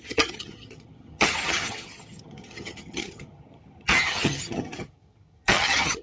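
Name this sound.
glass bottle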